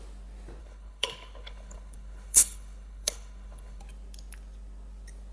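A beer bottle's crown cap being prised off with an opener: a metallic click with a short ring, then about a second and a half later a short, sharp hiss as the cap lets go, which is the loudest sound, followed by one light click.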